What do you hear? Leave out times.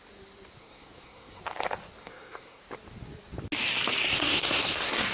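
Outdoor bush ambience.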